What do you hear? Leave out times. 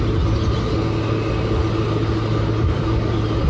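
Small boat's engine idling, a steady low hum.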